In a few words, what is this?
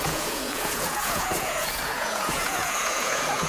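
woman shouting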